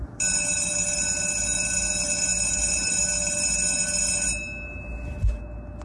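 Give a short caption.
Red electric school bell ringing.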